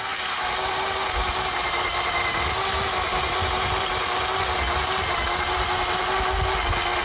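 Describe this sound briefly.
Small electric motors of a Lego snow-blower train whining steadily as it ploughs and throws powder snow. Three motors are running: the blower motor at the front and two train motors.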